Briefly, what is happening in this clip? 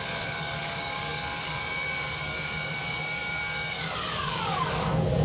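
Emco Maier Emco Turn 425 CNC turning center running its cycle: the spindle motors whine as they spin up, hold speed and slow down again, the pitch rising and falling.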